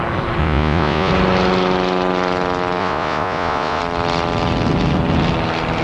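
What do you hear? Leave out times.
Westland Lynx helicopter flying a display low overhead, a steady rotor and turbine drone.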